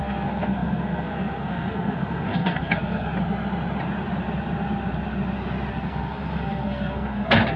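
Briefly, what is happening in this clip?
Excavator's diesel engine running steadily as the boom and bucket work.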